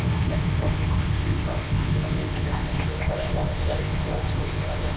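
Aerated water bubbling and gurgling in a fish holding tank, over a steady low hum.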